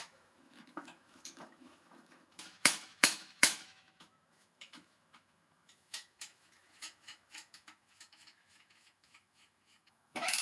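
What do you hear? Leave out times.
Metal clinks and clicks from hand tools and parts at a mini chopper's rear wheel, axle and chain as the wheel is fitted. The clicks come irregularly.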